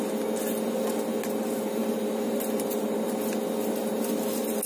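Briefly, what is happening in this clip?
A steady low hum runs throughout, with faint squishing and a few small clicks as a lime is squeezed by hand over a plastic container of avocado.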